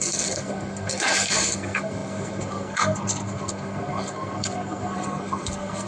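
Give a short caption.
Scattered knocks and clicks from a storage water heater tank being lifted and hooked onto its wall brackets.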